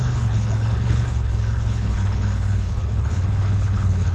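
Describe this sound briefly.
CFMoto ZForce 950 side-by-side's V-twin engine running at low, changing speed, its pitch stepping up and down as it drives the trail.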